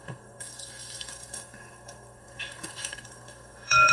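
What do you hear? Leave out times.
Glass clinking.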